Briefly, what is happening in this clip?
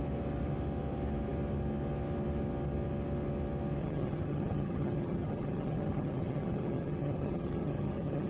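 Airliner cabin noise during the climb after take-off: a steady jet-engine drone and airflow rush, with a few constant hum tones running through it.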